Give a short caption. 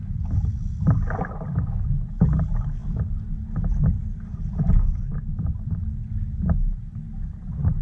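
Water lapping and slapping against a plastic fishing kayak's hull, with frequent small knocks, over a steady low rumble of wind on the microphone.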